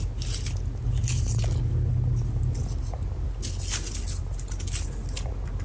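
Soft intermittent rustling and scratching, a few short scrapes a second or so apart, over a low steady hum.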